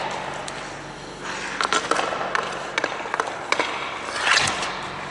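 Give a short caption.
Ice hockey shots from a composite pro-stock hockey stick.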